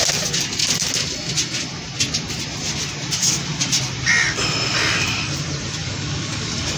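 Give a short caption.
Domestic pigeons cooing continuously in a loft, a low pulsing murmur of many birds.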